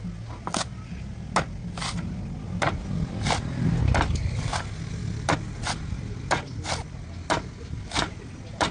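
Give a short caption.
A knife chopping young coconuts.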